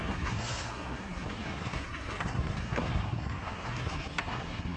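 Wind rumbling on the microphone over water lapping and splashing around a paddled sit-on-top kayak, with scattered small splashes from the paddle strokes and the choppy waves.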